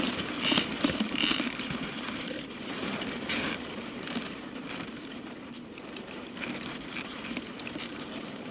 dry bush beside Pedernales river: texas
17 April 2009, 03:22